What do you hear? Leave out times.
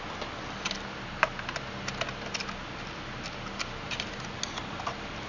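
Scattered small clicks and clinks of hands handling a plastic solar charge controller, a screwdriver and a multimeter test probe at its screw terminals.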